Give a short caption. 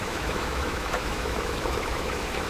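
Small mountain stream flowing steadily, a continuous rush of running water.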